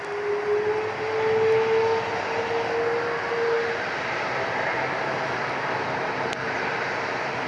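Airbus A330-300's twin Rolls-Royce Trent 700 turbofan engines spooling up on the runway for takeoff. A slightly rising whine sits over a broad engine rush that grows louder about a second in; the whine fades out around four seconds while the rush holds steady.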